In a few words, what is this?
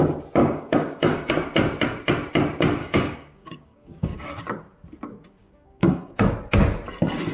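hammer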